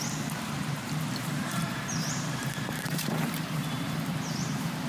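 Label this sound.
leaf rustling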